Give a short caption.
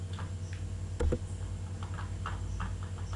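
Computer mouse and keyboard clicks.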